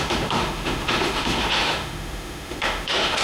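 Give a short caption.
Hand-fitting a spoiler piece onto a car's rear decklid and starting its screws by hand.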